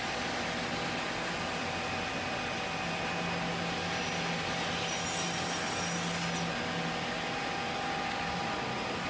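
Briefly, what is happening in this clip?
Holztek Tectra 328 CNC panel saw running.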